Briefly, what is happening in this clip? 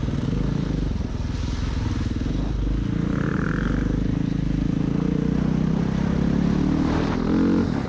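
Dirt bike engine under way, repeatedly revving up and easing off, heard close up from a helmet-mounted camera.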